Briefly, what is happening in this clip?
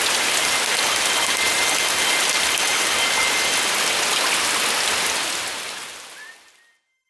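A steady rain-like hiss with fine crackles.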